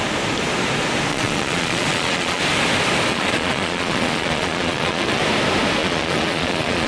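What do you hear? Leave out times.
Ocean surf breaking on a sandy beach.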